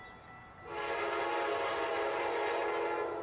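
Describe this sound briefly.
Amtrak Hiawatha passenger train sounding three long blasts on its chime horn as it approaches; the last blast drops in pitch as the train passes.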